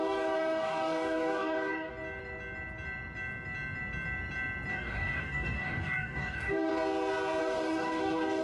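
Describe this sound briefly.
Horn of a Canadian Pacific GE AC4400CWM locomotive sounding a crossing sequence as it approaches: six blasts.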